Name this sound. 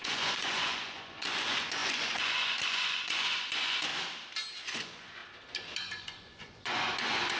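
hammer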